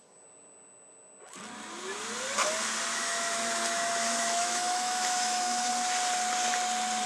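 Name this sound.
air cushion machine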